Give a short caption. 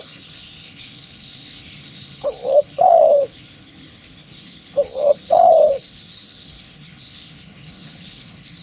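Spotted dove cooing over and over in its 'kuk 1' call style.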